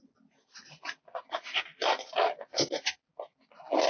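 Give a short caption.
Planner sticker sheet and paper rustling and crinkling as they are handled, in short irregular bursts.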